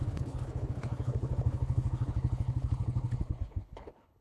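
Four-wheeler (ATV) engine running as it is ridden, with a rapid, even low pulsing from the exhaust. The engine sound dies away about four seconds in.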